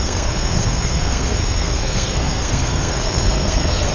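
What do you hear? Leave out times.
Insect chorus, a steady high-pitched ringing, over a low wind-like rumble.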